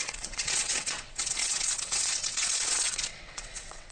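Clear plastic packaging crinkling and rustling as it is handled and opened, a dense run of crackles that thins out about three seconds in.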